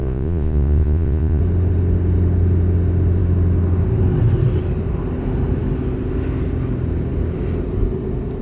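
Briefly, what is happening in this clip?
Porsche 918 Spyder driving slowly.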